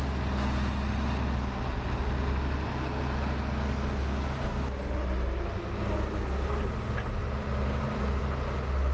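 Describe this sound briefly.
Doosan DX140W wheeled excavator's diesel engine running steadily close by while it works, with scattered metallic clanks and knocks from the machine handling rubble and soil.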